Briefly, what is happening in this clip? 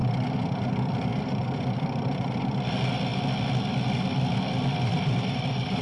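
Steady, loud road and traffic noise heard from a moving bicycle on a busy city avenue.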